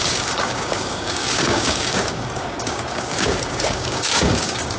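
A cardboard gift box being handled and opened by hand: rustling, with a few sharp taps and scrapes.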